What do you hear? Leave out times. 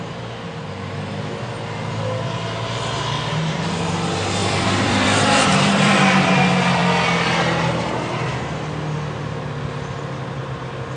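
Front-loader garbage truck's diesel engine running as it maneuvers up to a dumpster.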